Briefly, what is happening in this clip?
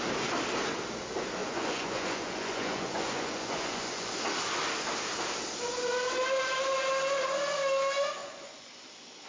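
R42 subway train built by St. Louis Car Co. pulling into an elevated station.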